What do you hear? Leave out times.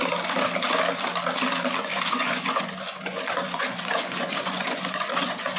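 Wire whisk beating a thin batter in a stainless steel bowl: a fast, continuous run of clicks and scrapes as the wires strike the metal sides.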